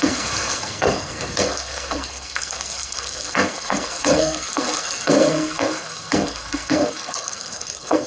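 Wooden spoon stirring chopped tomatoes in a frying pan, knocking against the pan about nine times at irregular intervals, over a faint sizzle of the simmering tomatoes.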